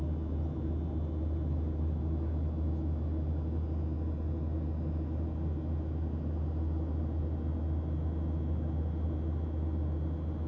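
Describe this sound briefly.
Steady cabin drone of a Boeing 737-700 in its climb after takeoff, heard from inside the cabin: the CFM56-7B engines and the air rushing past the fuselage.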